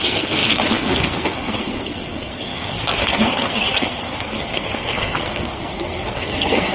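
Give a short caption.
Small sea waves lapping against a concrete pier wall, with a sharper splash now and then.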